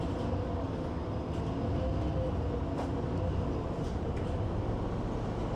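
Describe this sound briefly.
City bus heard from inside the cabin while driving: engine drone that rises and falls in pitch with speed, over steady road noise and small rattles of the bodywork.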